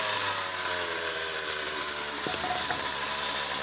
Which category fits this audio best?
Sound effects > Other mechanisms, engines, machines